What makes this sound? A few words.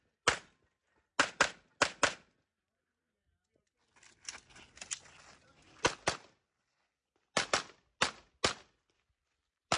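pistol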